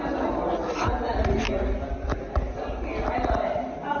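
Voices of several people talking in a reverberant stone room, with a few sharp knocks and low thumps partway through.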